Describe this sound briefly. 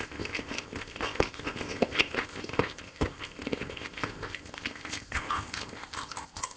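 A person chewing and biting food close to the microphone, with many sharp, irregular mouth clicks.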